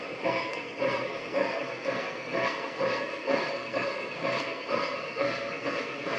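Lionel Polar Express model train running past on its track, a steady running noise with a regular beat about twice a second.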